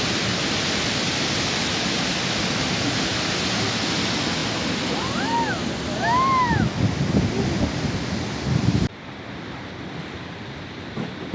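Steady roar of Chitrakote Falls, a large waterfall, heard from a small boat on the pool below. About midway two short calls rise and fall in pitch. About nine seconds in the roar drops abruptly to a softer rush of water.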